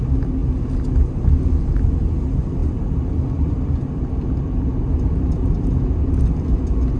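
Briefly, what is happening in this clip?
Car driving along a forest road, heard from inside the cabin.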